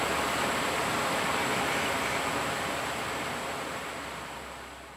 台板產業道路, Daren Township, Taitung County - On the bridge
On the bridge, traffic sound, Dog barking, Bird call, Stream sound
Zoom H2n MS+XY
Daren Township, Taitung County, Taiwan, 13 April 2018